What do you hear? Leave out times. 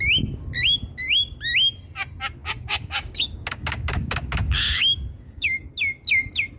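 Javan myna singing.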